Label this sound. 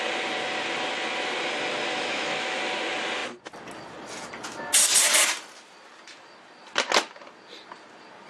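milling machine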